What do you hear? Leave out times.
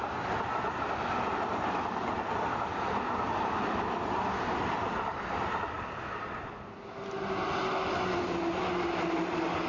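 Seibu Railway electric commuter trains running by on the track.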